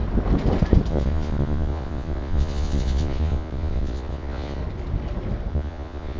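Riding a bicycle: steady rumble of the tyres on the street and wind on the microphone. About two seconds in there is a run of rapid ratchet-like ticking lasting about a second.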